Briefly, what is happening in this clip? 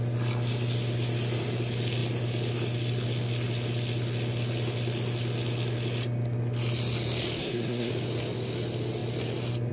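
Wood lathe running with a steady low hum while sandpaper is held by hand against the spinning wooden lid, a hissing rub that drops out briefly several times as the paper is lifted and pressed on again.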